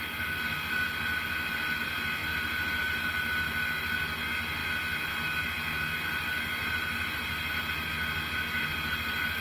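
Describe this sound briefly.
Electric motor-generator rig with an RC airplane outrunner motor, running as a battery charger at a steady speed. It gives a constant whirring whine with several steady high tones that do not rise or fall.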